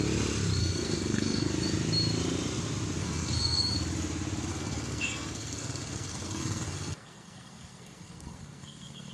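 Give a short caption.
Steady rain on a wet street while motor vehicles and motorcycles pass with a hiss of tyres on water.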